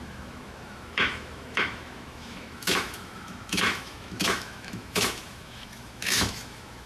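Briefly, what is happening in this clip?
Kitchen knife chopping king oyster mushroom and onion on a wooden cutting board.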